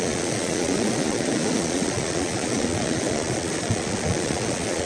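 Steady wash of surf breaking on the beach, mixed with light wind on the microphone.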